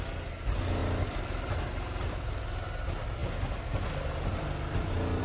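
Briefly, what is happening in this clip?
Loud, deep bass from a high-power car audio system, coming in uneven pulses, over the steady running of an idling vehicle engine.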